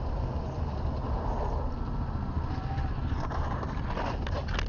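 Loud road and engine rumble of a vehicle on the move, picked up by an onboard camera microphone. It starts abruptly after a brief dropout.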